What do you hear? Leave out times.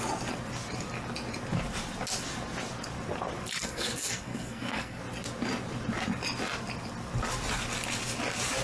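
Close-up eating sounds of a person chewing a spicy rice-cake (tteokbokki) and chicken dish: wet chewing and biting with scattered clicks and smacks, a few louder bursts in between.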